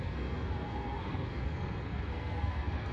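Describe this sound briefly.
Steady low rumble of aircraft engines, with a few faint, brief high tones over it.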